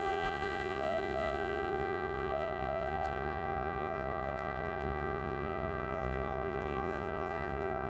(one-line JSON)
{"title": "Via S.Giovanni in Laterano", "date": "2011-10-15 16:05:00", "latitude": "41.89", "longitude": "12.50", "altitude": "55", "timezone": "Europe/Rome"}